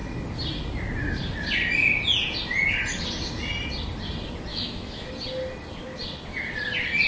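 Birds chirping in short sweeping calls, about two a second, over a steady low background rumble.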